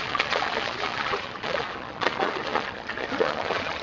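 A stingray thrashing at the water's surface as it is hauled up by hand, the water splashing and sloshing in irregular bursts.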